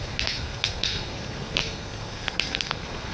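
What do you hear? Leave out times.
A small fire of split Douglas fir kindling crackling.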